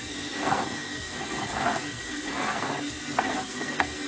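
Small plastic Transformers Shockwave Core Class figure handled and pushed across a tabletop in tank mode: soft scraping and rubbing, then two sharp plastic clicks late on, about half a second apart.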